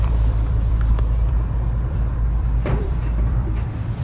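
Low rumble of wind buffeting the microphone, easing briefly near the end.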